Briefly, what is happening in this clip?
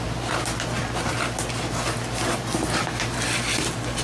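Scissors cutting through the packing tape and cardboard of a shipping box: scattered snips and scrapes.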